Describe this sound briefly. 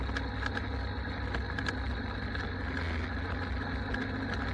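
Yamaha ATV's single-cylinder four-stroke engine running steadily while riding along a trail, loud and deep, its note shifting slightly a couple of times as the throttle changes.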